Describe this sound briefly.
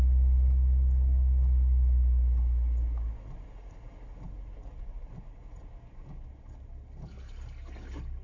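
Engine of a vehicle pushing a stalled car through floodwater, heard from inside its cabin.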